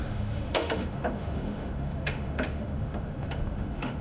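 About half a dozen scattered metal clicks and knocks as a socket extension and cordless impact wrench are fitted onto a bolt, over a low steady hum.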